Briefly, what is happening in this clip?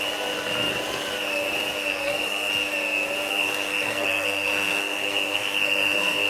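Electric hand mixer running steadily with a high motor whine, its beaters turning through chocolate cake batter.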